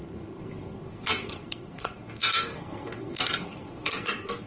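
Tin snips cutting a slit up the side of a tuna can: about six sharp metal snips starting about a second in, a few of them louder than the rest.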